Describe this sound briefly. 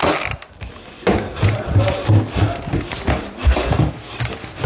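Handling noise from a phone camera held against clothing: fabric rubbing over the microphone with irregular bumps and knocks.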